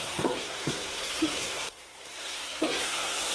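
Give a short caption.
Marinated beef sizzling in hot oil and ghee in an aluminium pot, with a wooden spoon scraping and knocking against the pot as it is stirred.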